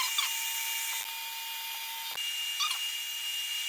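LaserPecker 2 laser engraver running while it engraves a wooden cutting board: a steady fan hiss with a thin high whine that shifts pitch about a second in, and a soft click a little past two seconds. A few short chirps come through over it.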